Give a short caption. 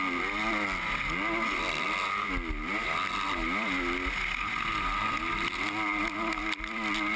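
Motocross bike engine, heard close up from on board, revving hard and falling off again over and over as the rider accelerates, shifts and brakes around the dirt track, over a steady rushing noise.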